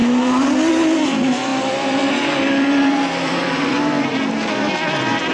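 Several autocross buggies racing on a dirt track. Their engines overlap, each pitch rising and falling as they rev and shift through the corners.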